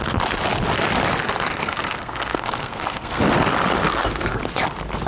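Plastic wrapping crinkling and rustling as it is pulled off a bottle: a dense run of small crackles with a few sharper ones.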